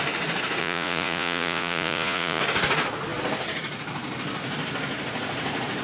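A 59 class steam locomotive, No. 5917, passes close by with a fast, steady beat. The sound is loudest just before three seconds in, then falls away sharply as the engine goes beneath. After that the carriages roll past on the rails.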